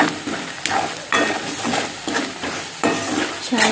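Steel spoon stirring and scraping a thick spice-and-coconut masala around a metal pan over a light sizzle of frying, as the spice powders roast in oil. Several sharp clicks of the spoon against the pan stand out, the loudest in the first half.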